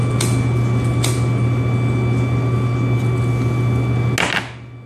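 Cigarette lighter clicking three times in the first second and a half as a cigarette is lit, over a steady low hum. A short burst of handling noise comes about four and a half seconds in, after which the sound drops almost to nothing.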